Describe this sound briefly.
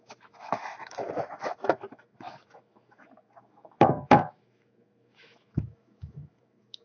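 Hands handling a trading-card box and its tin, with scattered scrapes, taps and knocks.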